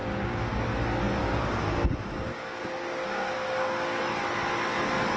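Three 1990 Carrier TECH 2000 central air conditioner condensers running together, their three-phase compressors and condenser fans humming in several steady tones at once. The compressors sound original. A knock comes about two seconds in, after which the low rumble drops away while the tones go on.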